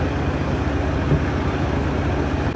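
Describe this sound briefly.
A motor vehicle's engine running steadily, with a low hum over broad noise and faint voices.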